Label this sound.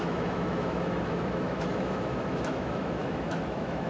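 freight train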